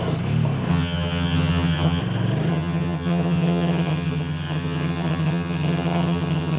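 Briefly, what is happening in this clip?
KTM 990 Adventure's V-twin engine revving up and down again and again as the heavy bike labours up a steep climb of loose sand and stones.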